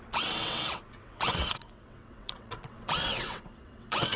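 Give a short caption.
Power drill driving a small screw through a metal ridge-tile clip into the wooden ridge batten, in five short bursts, the motor speeding up and winding down each time.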